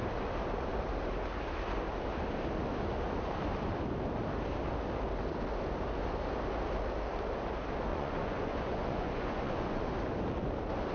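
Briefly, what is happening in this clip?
Freefall wind rushing over the camera microphone: a loud, steady buffeting noise at skydiving speed.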